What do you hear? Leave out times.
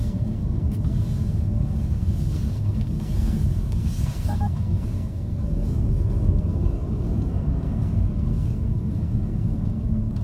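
Car driving on city streets: a steady low rumble of engine and tyres.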